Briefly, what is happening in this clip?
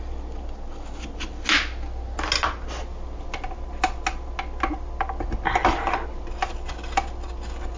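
Food processor running on its slice setting as apple halves are pushed down the feed chute: a steady motor hum with clattering, and louder cutting bursts as the apples go through the slicing disc.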